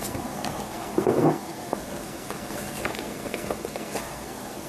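Hands handling a small metal-cased video device on a desk: one louder clunk about a second in, then faint scattered ticks and clicks.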